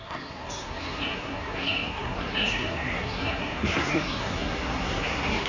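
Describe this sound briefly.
Small birds chirping in short high calls.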